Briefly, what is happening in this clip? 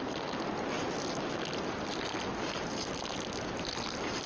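Steady rushing noise of storm wind, with scattered faint ticks and crackles.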